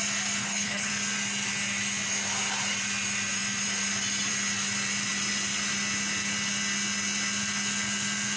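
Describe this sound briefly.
Electric countertop blender switched on and running steadily, blending banana and milk into a milkshake, with the lid held down by hand.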